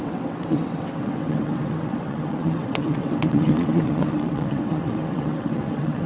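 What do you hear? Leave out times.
Steady low rumble of a truck's engine and tyres heard from inside the cab while driving on a snowy street.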